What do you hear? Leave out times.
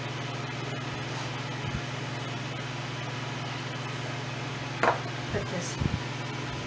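A steady low hum.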